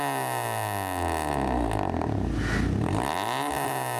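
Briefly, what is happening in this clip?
Honda Civic four-cylinder engine revving through a stainless steel straight-pipe exhaust run from the headers.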